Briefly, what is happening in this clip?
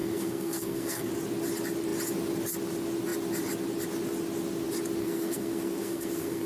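Felt-tip marker scratching in short strokes on paper as numbers are written, faint, over a steady low hum.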